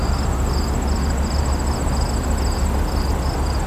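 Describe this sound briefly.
Crickets chirping in a steady, regular pulse over a low rumble.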